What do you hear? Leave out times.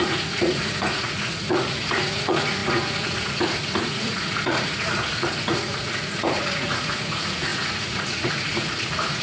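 Chilli paste frying in hot oil in a metal wok, a steady sizzle. A wooden spatula stirs it the whole time, scraping and knocking against the wok many times.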